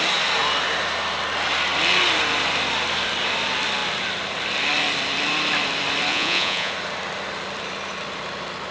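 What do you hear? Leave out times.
Komatsu hydraulic excavator's diesel engine running and changing pitch under load as it tears into a wood-frame house, with repeated bursts of cracking, splintering timber and falling debris.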